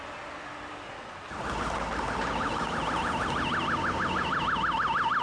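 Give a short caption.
Police car sirens.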